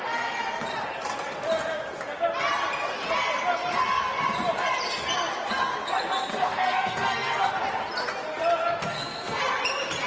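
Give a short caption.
Basketball game sounds in a gym: a ball bouncing on the hardwood court amid shouting voices, all echoing in the large hall.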